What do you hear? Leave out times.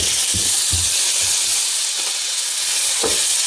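Sliced carrots and green beans sizzling in olive oil in a stainless steel pan, stirred with a wooden spatula that scrapes and knocks against the pan.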